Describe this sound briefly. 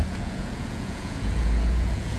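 City street traffic: a steady low hum of vehicles.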